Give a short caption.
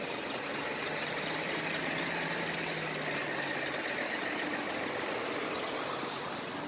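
Scania R420 tractor unit's diesel engine running at a standstill.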